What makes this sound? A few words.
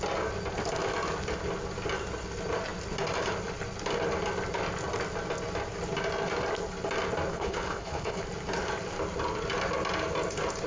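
simmering pot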